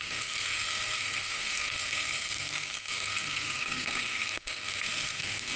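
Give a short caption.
Sliced onion and garlic sizzling in hot oil in a stainless steel pot, a steady hiss as the aromatics are sautéed (gisa) for a soup base.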